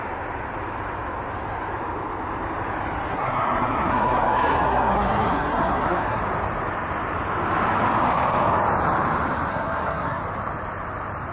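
Boeing 777-300 jet engines running as the airliner moves slowly off its stand: a steady rush that swells loudly twice, about four and eight seconds in.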